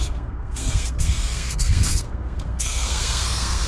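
Aerosol spray paint can hissing in several short bursts, then one steady, longer spray from just before three seconds in, as paint is laid on a train car's side panel.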